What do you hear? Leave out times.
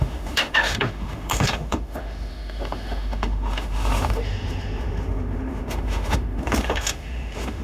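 Sharp metallic clicks and clacks of hands handling parts in a car's engine bay.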